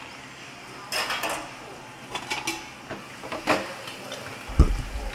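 Coffee poured over ice in glass tumblers, with ice and glass clinking: a short pouring splash, then several sharp clinks, and a heavy low thump about four and a half seconds in.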